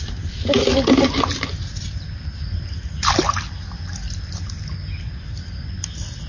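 Muddy ditch water sloshing and splashing as a plastic bowl is dipped and scooped through it: a splash at the start, a longer stretch of sloshing about half a second in, and another splash about three seconds in.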